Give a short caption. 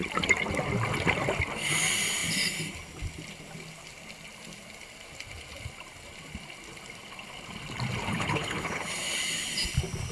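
A scuba diver breathing through a regulator underwater.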